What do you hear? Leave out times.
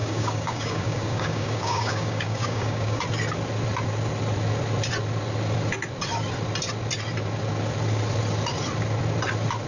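Metal spatula stirring and scraping ridge gourd and egg around a nonstick frying pan, with frequent clicks of the spatula against the pan over the sizzle of frying.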